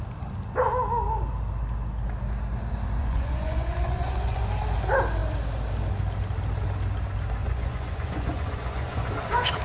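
Electric scooter ridden up a concrete driveway and pulling up close, with a cluster of clicks and knocks near the end as it arrives, over a low steady rumble. A short, loud call with a falling pitch comes about half a second in.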